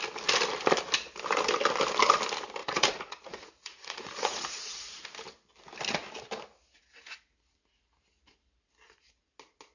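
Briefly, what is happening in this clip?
Zipper on a clear vinyl toy-storage bag being pulled open in a series of noisy strokes with short pauses, mixed with the vinyl rustling as it is handled.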